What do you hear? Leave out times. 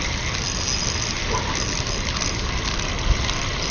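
Spinning reel being cranked as a hooked bass is reeled in, the reel's handle and gears turning steadily, with a few short squeaks scattered through.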